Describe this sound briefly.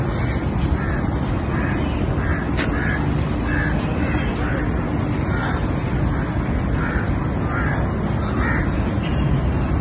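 Crows cawing, many short calls repeated over and over, over a steady low background noise.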